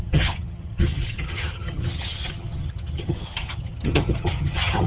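A hand rubbing and pressing down on paper artwork and a paper mat to flatten the buckled sheet: a run of short paper swishes and rustles, over a low steady hum.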